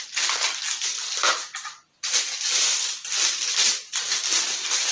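Plastic packaging crinkling and rustling as a mini UPS battery is unwrapped by hand, in uneven spells with a brief stop about two seconds in.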